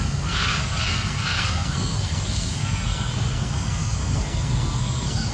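Outdoor background with a steady low rumble. A few soft rustling sounds come in the first two seconds, and a short high thin tone sounds near the end.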